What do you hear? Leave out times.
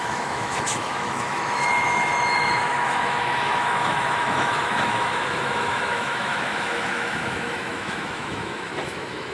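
Electric commuter train pulling out past the platform.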